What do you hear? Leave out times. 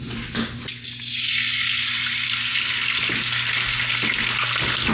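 Bacon strips sizzling in a frying pan, a steady dense hiss.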